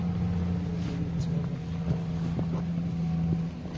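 Truck engine running with a steady low drone as the truck pulls away, cutting off shortly before the end, with a few faint knocks in between.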